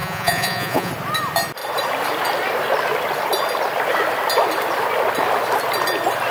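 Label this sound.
stream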